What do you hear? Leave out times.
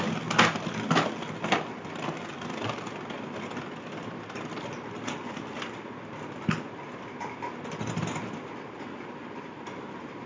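Beyblade spinning top whirring on the plastic floor of a Beyblade Burst stadium.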